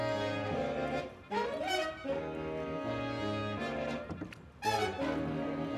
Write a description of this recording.
Ryan Quigley, Paul Towndrow, Konrad Wiszniewski, Allon Beauvoisin